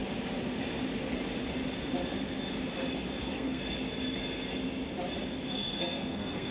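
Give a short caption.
A train moving close by on the station tracks, with a steady loud rolling noise.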